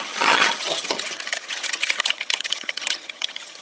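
Clear plastic bag crinkling and rustling as a bagged monitor cable is pulled out of a cardboard box and handled, loudest about half a second in.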